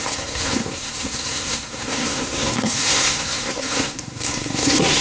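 African elephants feeding and walking through dry grass and bush close by: faint rustling with a few sharp clicks, one about two and a half seconds in and another near the end.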